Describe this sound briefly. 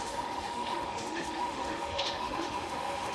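Shower running: water spray hissing steadily onto a tiled wall, with a few brief sharp drips or splashes.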